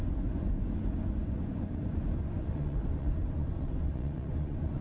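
Steady low rumble of a running vehicle, with no change in pitch or level.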